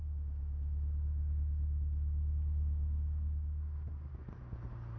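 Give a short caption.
Porsche 944 NA's four-cylinder engine heard right at the tailpipe of its 3-inch custom exhaust with twin Simons mufflers, driven on the road.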